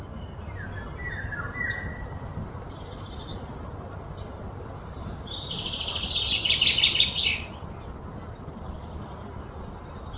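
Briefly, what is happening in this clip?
Outdoor birdsong.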